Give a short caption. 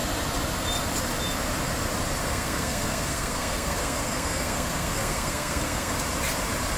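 Floodwater of the swollen Palar river rushing steadily, a constant, even roar with no let-up.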